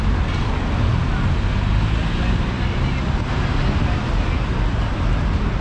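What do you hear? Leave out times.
Steady city traffic noise: cars and taxis driving past on a cobbled road, with a low rumble throughout.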